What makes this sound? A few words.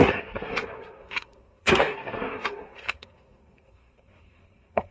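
shotgun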